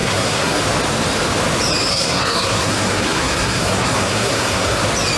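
Steady rushing outdoor background noise, with two short, high whistled calls that slide downward in pitch, about two seconds in and again about five seconds in.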